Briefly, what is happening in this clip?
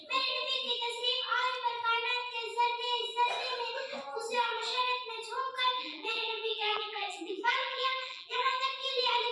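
A young girl's voice through a microphone, reciting in a sung, drawn-out style with long held notes and short pauses between phrases.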